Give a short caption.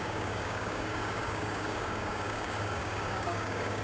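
A Stingray 195LR speedboat's 4.3 MPI V6 sterndrive engine running steadily under way while towing a tube, mixed with the rush of foaming wake water.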